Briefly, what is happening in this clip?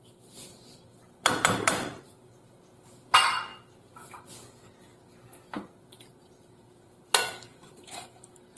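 Utensils clinking, knocking and scraping against a frying pan and glass plates as noodles and stir-fry are served. The clinks are scattered, with a few louder scrapes among them.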